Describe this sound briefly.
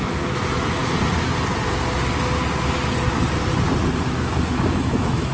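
Zoomlion FH100E rice combine harvester running steadily while cutting and threshing rice, its engine and machinery making a constant drone.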